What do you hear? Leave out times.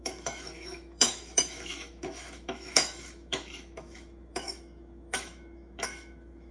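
Metal fork and knife clinking and scraping on a ceramic plate: a long run of sharp separate taps and clicks.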